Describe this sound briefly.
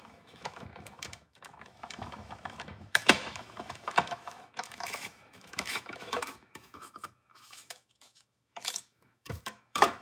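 A manual die-cutting machine and its plastic cutting plates and metal egg die being worked and handled.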